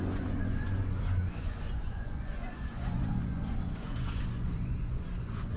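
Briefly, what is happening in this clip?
Rural morning outdoor sound: a rooster crowing.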